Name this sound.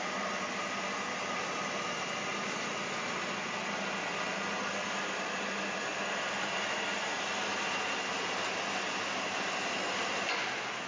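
circular saw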